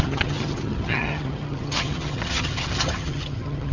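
Scuffing footsteps and sharp crackles on dry leaves and rock as people scramble up a rocky slope, over a steady low rumble on the microphone.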